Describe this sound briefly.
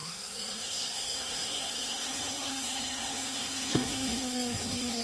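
Cordless drill with a 1/4-inch twist bit drilling through the plastic wall of a storage bin.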